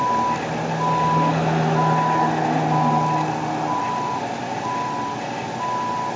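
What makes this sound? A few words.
backup alarm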